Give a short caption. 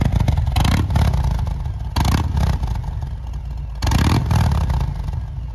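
2021 Harley-Davidson Low Rider S V-twin (Milwaukee-Eight 114) breathing through an S&S Race Only exhaust in Stage I trim, idling and being blipped on the throttle.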